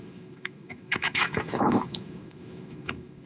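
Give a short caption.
A few sharp taps and soft rustles from a picture book being opened and handled close to the microphone.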